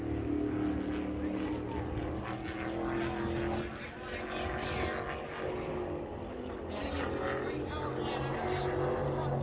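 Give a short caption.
Winged sprint car with a crate engine running hard on its qualifying laps. The engine note rises and falls over and over as it goes around the oval.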